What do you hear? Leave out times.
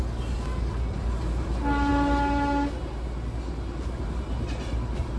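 Darjeeling Himalayan Railway toy train running under diesel power, a steady rumble from the engine and wheels.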